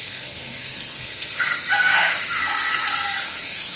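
A rooster crowing once, a single call of nearly two seconds starting just before halfway through.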